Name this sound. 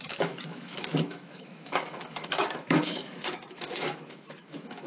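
screwdriver on metal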